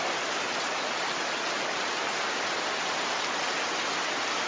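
Heavy tropical storm rain pouring down in a steady, dense hiss.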